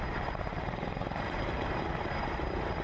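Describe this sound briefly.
Steady engine and road rumble of a car driving slowly behind a group of motor scooters, picked up by a camera mounted on the car's hood.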